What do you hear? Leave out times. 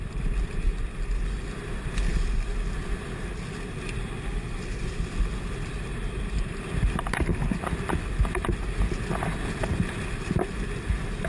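Mountain bike rolling fast down a rough dirt forest trail, heard from a camera on the bike or rider: a steady rumble of tyres and wind, broken by sharp knocks and rattles as the bike hits bumps.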